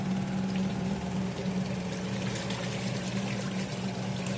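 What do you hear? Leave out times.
Twin-tub washing machine running.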